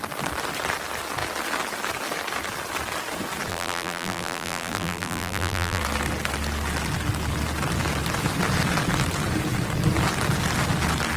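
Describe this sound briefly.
Steady rain falling on wet stone paving.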